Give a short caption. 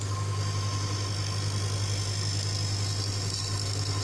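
Supore LE-520 automatic lens edger running as it edges a spectacle lens under water spray: its grinding-wheel motor makes a steady low hum with a hiss over it.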